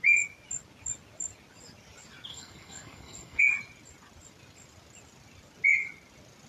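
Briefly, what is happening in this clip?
Wild bird calls.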